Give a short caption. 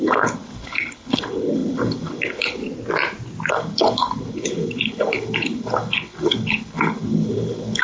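Close-miked mouth sounds of eating a soft chocolate dessert off a skewer.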